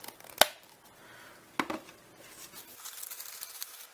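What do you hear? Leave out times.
Thin plastic deli-cup lids and disposable gloves crinkling and rustling as a lid is swapped and pressed onto a small cup, with sharp plastic clicks.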